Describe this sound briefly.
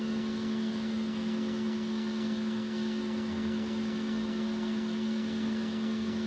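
Boxford centre lathe running steadily with a constant, even hum while a cloth polishes the workpiece spinning in its chuck.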